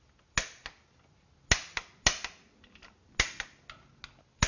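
Click-type torque wrench breaking over as each oil pump bolt reaches its set torque: sharp clicks, mostly in pairs, about five times in a few seconds.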